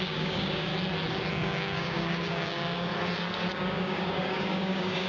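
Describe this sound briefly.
A field of mini stock race cars running laps on a dirt oval, several four-cylinder engines at once at racing revs. Their pitch rises and falls as cars accelerate off the turns and lift, with passing cars swelling and fading.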